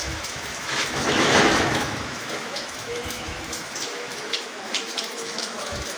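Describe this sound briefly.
Heavy rain falling on a wet paved courtyard.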